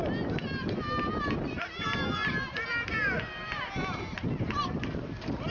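Several voices shouting and calling out over one another, high-pitched and unintelligible, from spectators and coaches at a youth football game, with a steady low outdoor noise underneath.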